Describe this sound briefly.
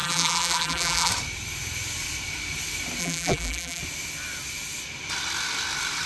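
Corded electric chainsaw running and cutting through a pine trunk, a steady motor whine with the chain chewing through the wood.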